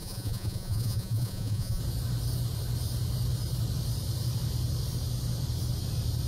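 Steady high-pitched chorus of insects calling in the surrounding trees and grass, over a low steady hum.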